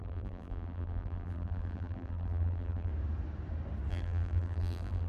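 Steady low outdoor rumble, with a few faint scrapes near the end from hands packing groundbait into a fishing feeder.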